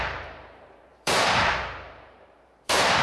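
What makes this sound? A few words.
rifle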